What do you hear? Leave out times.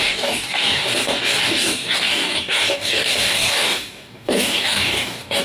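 Chapati flour and margarine being mixed in a plastic bowl: gritty rubbing and scraping in uneven bursts.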